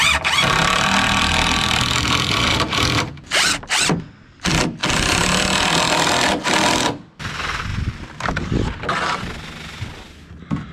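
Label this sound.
cordless drill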